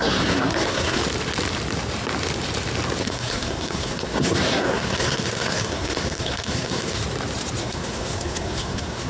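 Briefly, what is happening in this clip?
Gym chalk crushed and crumbled between fingers in a tray of loose chalk powder: scattered soft crunches and crackles.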